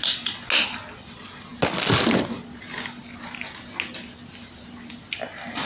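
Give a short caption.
Handling noise of art supplies and their plastic packaging: a few sharp clicks and taps.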